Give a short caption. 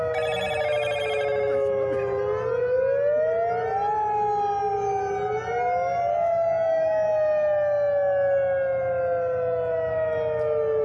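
Outdoor tsunami warning siren wailing.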